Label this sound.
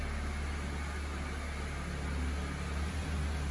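car engine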